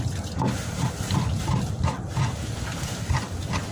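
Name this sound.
food preparation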